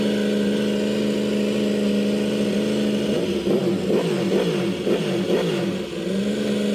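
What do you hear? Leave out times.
Yamaha YZR-M1 inline-four MotoGP engine running at steady revs.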